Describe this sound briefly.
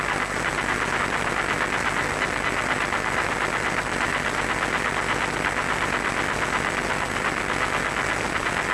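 Marching band drums beating a steady, rapid cadence of short strokes, faint under tape hiss.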